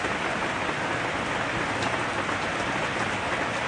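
Heavy summer rain pouring down steadily: an even hiss of falling rain with the odd sharper drop.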